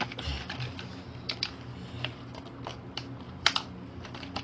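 Scattered light clicks and taps from a plastic blister-card keychain package being handled, at irregular intervals.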